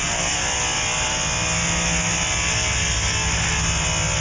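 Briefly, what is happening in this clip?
Electric horse clippers running with a steady buzz while trimming a horse's bridle path.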